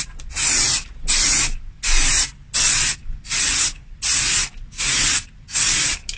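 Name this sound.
spray can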